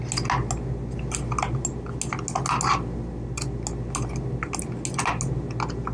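Small screwdriver working a screw out of the plastic underside of a Logitech M305 wireless mouse: a run of irregular small clicks and ticks as the tip turns in the screw head and the plastic case is handled.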